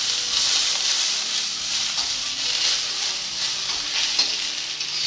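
Garlic chives and red chilli strips sizzling in hot oil in a wok, stirred with a spatula that scrapes the pan now and then.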